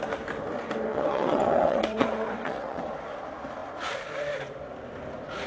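Skateboard landing hard on asphalt after an ollie, then its wheels rolling over rough street pavement, the rolling swelling and fading. A sharp clack about two seconds in.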